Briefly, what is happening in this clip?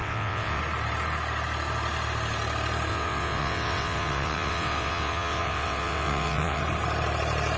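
Farmtrac 45 tractor's three-cylinder diesel engine running steadily under load while pulling a nine-tine cultivator through the soil.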